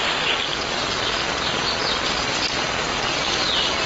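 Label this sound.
bird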